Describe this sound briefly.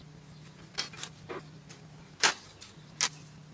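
Light clicks and taps of a wooden folding rule and a metal marking tool handled against a steel plate, a few separate knocks.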